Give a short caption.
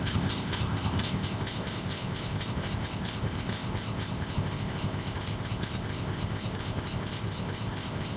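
Homemade neodymium-magnet crank engine driven by 12 V DC electric motors, running steadily.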